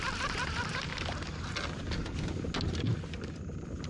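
Mach Crush baitcasting reel cranked fast as a hooked bass is reeled in, a quick repeating whir that fades out about a second in. A couple of sudden knocks follow near three seconds in.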